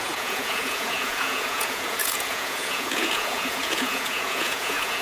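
Forest insects chirping steadily, with a few sharp clicks near the middle.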